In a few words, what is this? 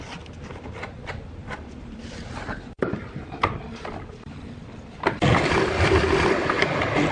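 mortiser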